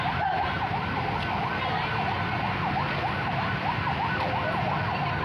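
Siren yelping: a rapid, repeating fall and rise in pitch, about three sweeps a second, running steadily over a low background hum.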